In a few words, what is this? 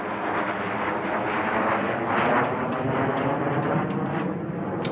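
jet aircraft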